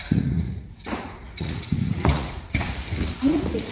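Footsteps on a wooden floor, a handful of hard steps at walking pace. A brief murmur of a voice comes near the end.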